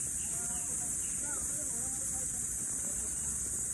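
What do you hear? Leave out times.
Steady high-pitched insect buzzing from the surrounding trees.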